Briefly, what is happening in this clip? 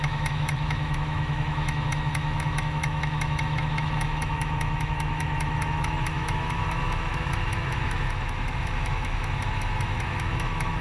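Open-cockpit gyroplane's engine and pusher propeller droning steadily in flight, with wind rush.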